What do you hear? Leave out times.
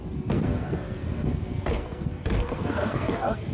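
BMX bike tyres rolling across a ramp's surface.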